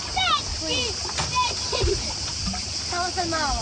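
Swimmers splashing in calm sea water close to a boat, with a steady wash of water and several short, high shouts of children scattered through it.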